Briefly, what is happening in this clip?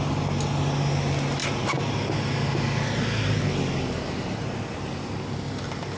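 A bicycle seat clamp being loosened and the seatpost slid down to lower the saddle: a few sharp clicks and knocks.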